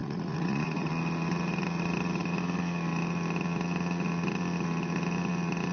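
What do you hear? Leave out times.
Small 26cc two-stroke gas engine of an R/C speedboat idling steadily out of the water.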